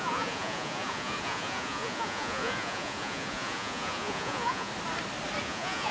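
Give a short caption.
Water pouring steadily over a low concrete weir, an artificial waterfall, with the voices of many people calling and shouting over it.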